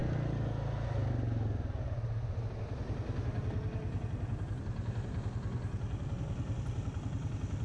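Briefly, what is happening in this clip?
ATV engine running.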